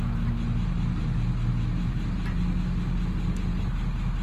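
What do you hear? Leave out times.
A vehicle engine idling: a steady low rumble with a hum that shifts slightly in pitch.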